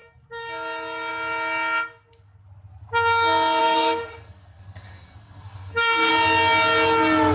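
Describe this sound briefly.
WDP-4D diesel locomotive's air horn sounding in repeated blasts, each a chord of several tones.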